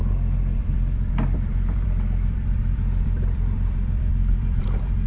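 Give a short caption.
A boat engine running steadily with a low, even rumble.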